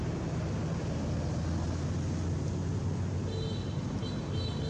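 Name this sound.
traffic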